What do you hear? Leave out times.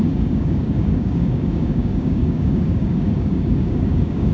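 Steady low rumble of an Airbus A321's engines and rushing airflow heard inside the passenger cabin during the climb after takeoff.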